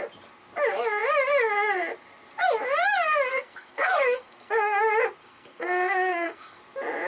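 Newborn puppy whining, a string of about seven high, wavering cries with short gaps between them.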